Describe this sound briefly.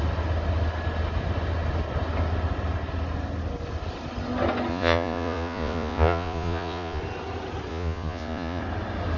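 Excavator's diesel engine running steadily, its pitch shifting a little as it works. Several brief sharp noises cut through it.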